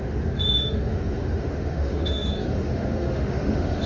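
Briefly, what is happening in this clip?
Otis Series 7 elevator car travelling down, with a steady low rumble of the ride. A short, high beep sounds each time the car passes a floor.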